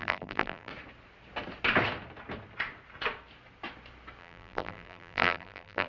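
Footsteps and a door opening and closing: a run of short knocks and thuds, the loudest about two seconds in.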